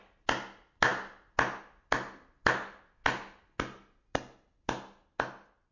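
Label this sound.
knocking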